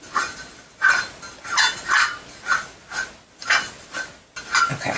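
Irregular light metallic clicks and taps, about a dozen, as a small picture frame is worked onto and tilted on the post of its pedestal stand, the parts knocking together with a short ring.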